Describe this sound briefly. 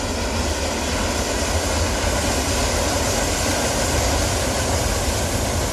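A freight train hauled by two KORAIL electric locomotives running past with a steady rumble and wheel noise.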